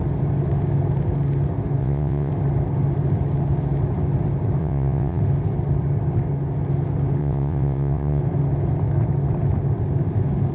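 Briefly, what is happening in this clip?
The ridden bike's motor running at a steady, even pitch, with steady wind and road rumble on the microphone.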